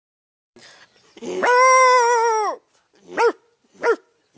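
A boy's voice imitating a big dog barking: one long drawn-out bark about one and a half seconds in, then two short barks, with another long bark starting near the end.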